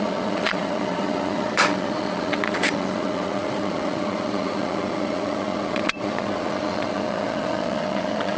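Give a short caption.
A steady machine hum runs throughout, with a few sharp single knocks of a tool on broken concrete rubble.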